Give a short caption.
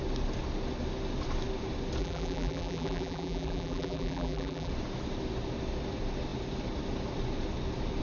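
Steady drone of a semi truck's diesel engine and tyres on a snow-covered highway, heard from inside the cab.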